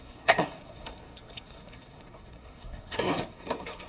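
A sharp knock about half a second in as the RV refrigerator's outside access door is handled, followed by faint scattered ticks and a short scuffle about three seconds in.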